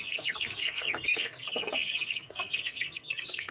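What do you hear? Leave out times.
A flock of young Barred Plymouth Rock chickens peeping and clucking without a break, many high calls overlapping.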